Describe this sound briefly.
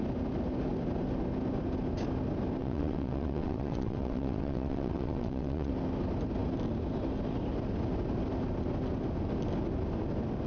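Steady road and tyre noise heard inside the cabin of a Mazda RX-8 cruising at expressway speed, with the engine running underneath.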